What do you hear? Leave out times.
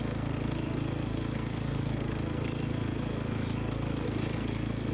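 Craftsman riding lawn mower's engine running steadily under way, holding an even pitch with rough mechanical noise over it.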